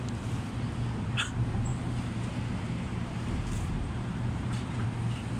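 Busy city street ambience: a steady low hum with traffic noise, and a short sharp click about a second in.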